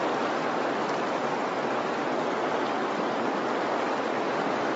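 River water rushing steadily as it spills over a low weir and rocks.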